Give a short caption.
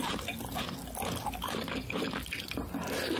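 Close-miked chewing of lobster meat: a steady run of irregular, messy mouth smacks and quick clicks.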